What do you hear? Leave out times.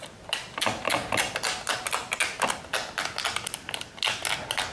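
Long fingernails tapping and clicking on the glass screen of an iPhone 12 Pro Max.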